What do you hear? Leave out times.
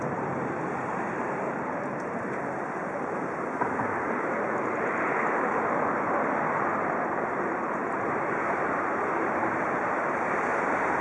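Steady rushing outdoor noise that swells and eases slowly, with no clear single source standing out.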